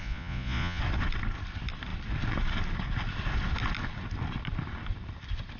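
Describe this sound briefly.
Skis hissing and scraping over packed snow during a run down a narrow tree track, heard close from a camera worn by the skier, with wind on the microphone. Irregular louder scrapes and knocks come through.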